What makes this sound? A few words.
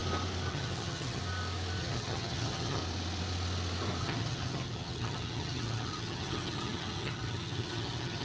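bulldozer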